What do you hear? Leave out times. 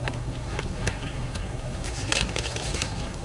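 Close-miked eating: a bite into a bacon burger and chewing.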